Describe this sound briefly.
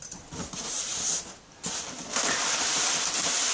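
Cardboard and styrofoam packaging being handled: scraping and rubbing as a long foam case slides out of its cardboard outer box, with several longer scrapes and scattered knocks and rustles.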